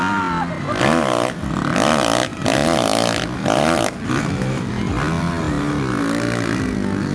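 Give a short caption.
Several dirt-bike engines revving hard, their pitch rising and falling again and again, as the bikes labour up a mud mound with rear wheels spinning.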